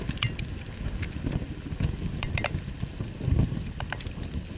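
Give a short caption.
Raindrops striking a GoPro camera's housing: a dozen or so sharp, irregular ticks over a low rumble of storm noise.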